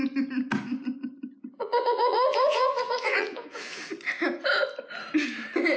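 Two girls laughing while chewing gummy candy: a low, muffled, closed-mouth laugh at first, with a sharp click about half a second in, then open, rhythmic giggling from about one and a half seconds in.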